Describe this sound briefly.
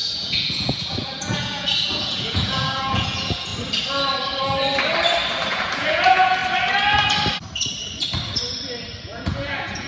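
A basketball bouncing on a hardwood court during a game, with many short knocks, and players' and onlookers' shouts and chatter echoing through a large gym.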